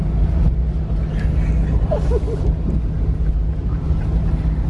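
School bus running down the road, heard from inside the cabin: a steady low drone of engine and road noise. A faint voice is heard briefly near the middle.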